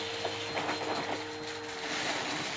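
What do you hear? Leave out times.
Upright bagless vacuum cleaner running on a thick shag rug.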